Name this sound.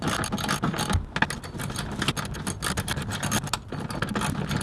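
hand tools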